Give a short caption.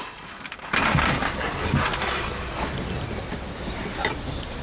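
Outdoor ambience with a few short bird chirps, broken by scattered knocks and clatters.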